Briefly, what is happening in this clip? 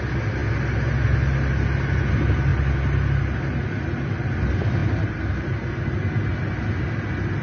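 Scania K380 coach's rear-mounted DC12 06 inline-six diesel (380 hp) running steadily, its sound mostly a low rumble.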